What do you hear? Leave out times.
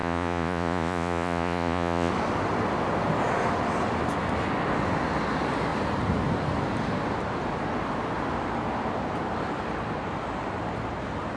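Steady road traffic noise: an even, continuous rushing hum with no distinct events.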